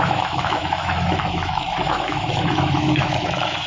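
Mutton gravy curry boiling in a pot, a steady bubbling and popping, with one sharp click about three seconds in.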